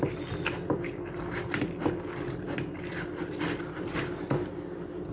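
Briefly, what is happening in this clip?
Orange halves twisted and pressed onto a plastic hand citrus reamer: a continuous string of irregular short scraping and crunching sounds as the fruit's pulp is ground against the ridged cone.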